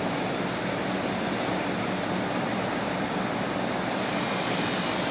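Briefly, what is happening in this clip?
Nut chopping machine running.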